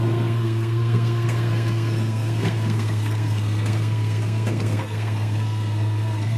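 L&T Komatsu crawler excavator's diesel engine running steadily as the machine digs in the pit, with a sharp metallic clank right at the start as the bucket hits the ground, and a few faint knocks later.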